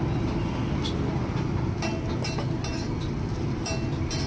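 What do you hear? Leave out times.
Slotted metal spatula scraping and tapping on a large flat iron tawa while a runny egg-and-masala mixture is stirred and spread, giving irregular sharp clicks.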